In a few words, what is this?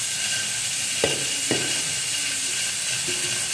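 hiss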